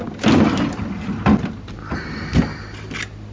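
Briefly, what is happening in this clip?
Refrigerator freezer drawer pulled open and frozen food rummaged through: plastic bags crinkling and hard frozen packages knocking against each other and the drawer, with several sharp knocks.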